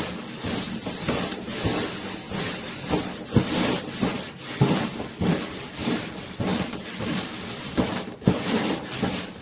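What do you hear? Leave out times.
Paper cups being shuffled across a cardboard box top: a few separate taps.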